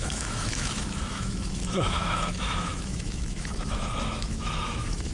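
Liquid trickling and splashing onto a dirt floor in several spurts, with a short falling vocal sound, the loudest moment, about one and a half seconds in.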